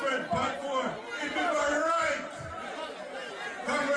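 Speech: a man speaking loudly into a handheld microphone, amplified, with other voices chattering behind him.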